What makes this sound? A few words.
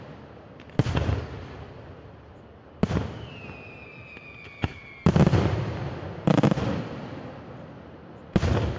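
fireworks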